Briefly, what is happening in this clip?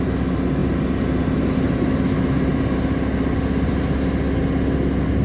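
Steady road and engine noise of a moving car, heard from inside the cabin, with a constant low hum.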